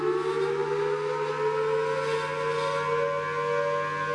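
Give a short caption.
Federal Signal Thunderbolt 1003 outdoor warning siren sounding a test.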